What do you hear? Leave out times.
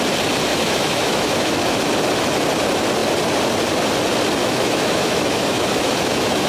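Skyranger microlight's engine and propeller running at a steady, unchanging drone in level flight, heard from on board.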